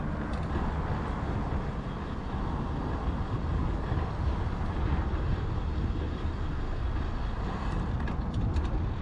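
Steady road traffic noise heard from a moving bicycle, with a deep rumble and a few light clicks in the last couple of seconds.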